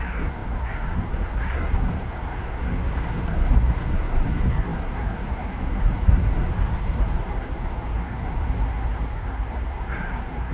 place revisited. cold agressive wind today
(Sony PCM D50, OKM2)
Berlin, Germany, January 2015